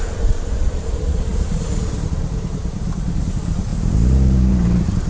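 Motorcycle engine running in traffic with wind noise on the microphone; about three and a half seconds in, an engine note rises briefly, like a throttle being opened.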